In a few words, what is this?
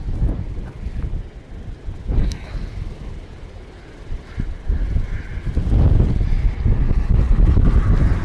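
wind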